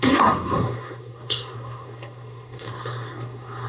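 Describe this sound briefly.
Sharp clicks and knocks from hands twisting and gripping at a stuck plastic cap on a barbecue sauce bottle, that will not come loose.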